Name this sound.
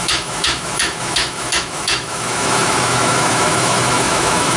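hammer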